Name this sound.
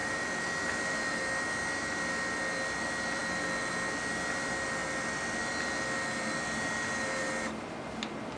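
blind motor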